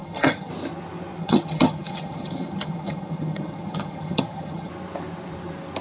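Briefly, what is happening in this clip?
Small objects being handled and set down on a tabletop by gloved hands: a handful of sharp clicks and taps.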